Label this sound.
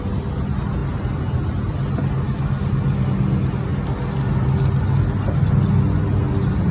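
cat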